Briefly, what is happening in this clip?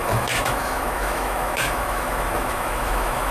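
Hands slapping and knocking on a house wall and a wooden front door.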